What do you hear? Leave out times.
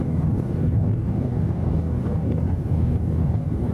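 Steady cabin noise of an Airbus A320-212 in its initial climb after takeoff: the wing-mounted CFM56-5A3 turbofans running at climb thrust, a loud even low drone with a steady hum and rushing air over it.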